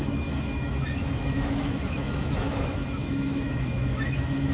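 Freight train of autorack cars rolling past, a steady rumble of steel wheels on the rails.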